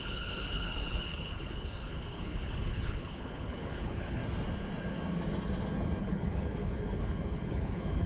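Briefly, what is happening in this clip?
West Midlands Railway electric multiple unit moving along the platform: a steady rumble of wheels on rail with a high, steady electric whine.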